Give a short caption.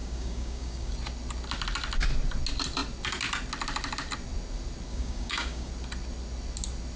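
Computer keyboard typing in several short bursts of keystrokes with pauses between them, ending in one or two single key presses.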